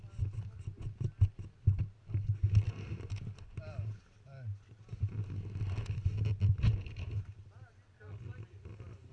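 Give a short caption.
Muffled talking buried under heavy rubbing and knocking on the microphone as a body-worn action camera is handled and moved around.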